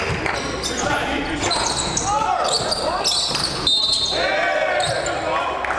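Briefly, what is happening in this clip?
Live sound of an indoor basketball game: a basketball bouncing on the hardwood court among players' voices and calls, echoing in a large gym.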